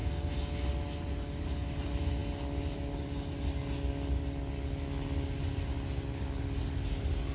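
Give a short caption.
Freight train of covered hopper cars rolling past at steady speed: a continuous low rumble with the clatter of wheels over rail joints.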